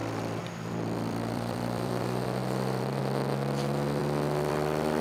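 Car engine heard from inside the cabin while driving, a steady drone that dips briefly just under a second in, then climbs slowly in pitch as the car speeds up.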